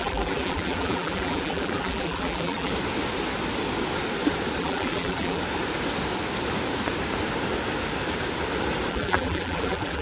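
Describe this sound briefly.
Shallow river babbling and rushing steadily over rocks in a riffle.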